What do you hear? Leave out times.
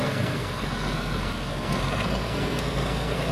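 SAME Laser 110 tractor engine running under way, heard from inside the cab, its revs dropping and picking up again several times.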